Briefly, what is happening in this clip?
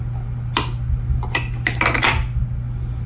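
Wooden toy coffee-maker pieces clicking and knocking as they are handled: coffee pods, cups and spoons set down on the table and fitted into the toy machine, in scattered clusters of sharp taps.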